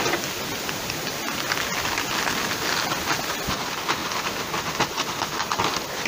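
Clear plastic wrapping crinkling and rustling as hands pull it open, a string of faint irregular crackles that thicken toward the end.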